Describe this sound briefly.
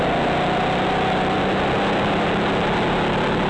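Racing kart engine heard loud and close from on board, its pitch climbing steadily as the kart accelerates.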